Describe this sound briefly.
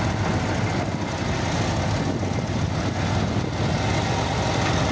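Heavy diesel engine of earthmoving machinery running steadily under load.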